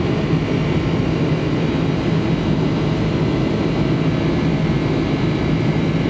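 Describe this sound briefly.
Boeing 747-400 jet engines heard from inside the cabin beside the wing, a loud steady drone with a thin high whine over it, as the jet rolls along the ground for take-off.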